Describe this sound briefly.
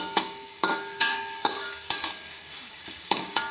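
Metal spatula scraping and knocking against a wok in quick strokes, each ringing briefly, while sardine and egg filling is stir-fried over a faint sizzle.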